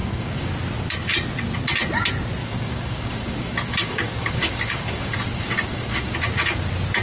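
Scattered sharp metallic clicks and clinks, some in quick pairs and triples, of hand tools and shock-absorber hardware being handled, over a steady faint high-pitched whine.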